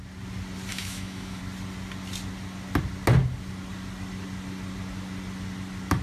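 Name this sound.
hammer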